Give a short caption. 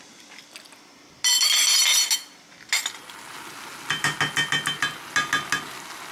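Wooden spoon stirring cold rice into a simmering sauce of milk, chicken stock and tomato sauce in a frying pan, with sizzling and many knocks and scrapes of the spoon against the pan.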